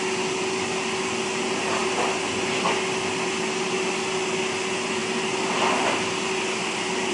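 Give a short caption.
Pet grooming blow dryer running steadily: a rush of air with a constant hum, with a few brief knocks.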